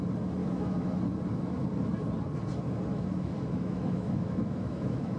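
An old electric tram running along the track, heard from inside: a steady low motor hum over wheel-on-rail running noise.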